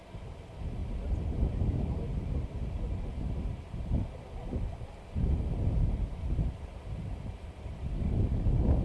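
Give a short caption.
Wind buffeting the microphone.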